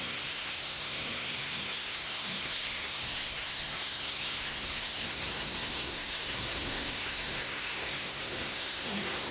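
Beyer-Garratt AD60 steam locomotive 6029 moving slowly with its cylinder drain cocks open, venting a loud, steady hiss of steam.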